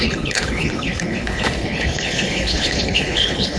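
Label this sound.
fishing rod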